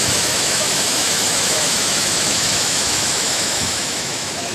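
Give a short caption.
Water pouring over a masonry weir's spillway.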